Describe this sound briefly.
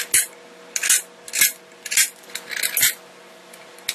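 Light metal clinks and taps, with a few clusters early on and scattered ones after.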